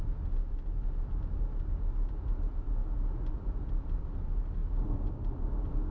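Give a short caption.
Interior cabin noise of an Audi A6 3.0 TDI quattro, a V6 turbodiesel, cruising at about 100 km/h: a steady low rumble from the moving car.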